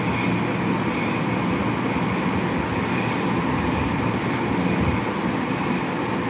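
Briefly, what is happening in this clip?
Steady hum and hiss of background machinery.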